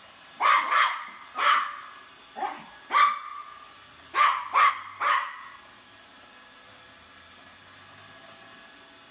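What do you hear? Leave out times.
Toy poodle barking at a Roomba robot vacuum.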